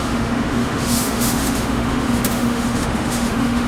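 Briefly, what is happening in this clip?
A steady low hum of kitchen equipment, with scattered light clicks and short rustles of hands handling chocolate-glazed donuts and candy toppings on a metal wire rack.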